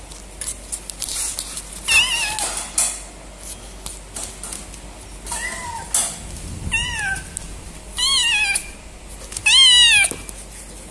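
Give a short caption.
A kitten meowing again and again: about a dozen high calls that fall in pitch, some coming in quick pairs.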